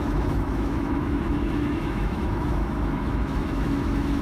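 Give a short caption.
Car engine under load heard from inside the cabin, with steady road and tyre noise beneath it. The engine note falls and climbs again a few times as the car slows and accelerates.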